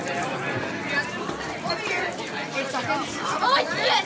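Indistinct background chatter of several people talking in a room, with one voice coming up louder near the end.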